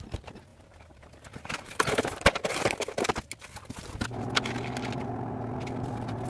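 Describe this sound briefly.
Cardboard shipping box being torn open and handled, heard sped up: quick irregular scraping, rustling and knocks.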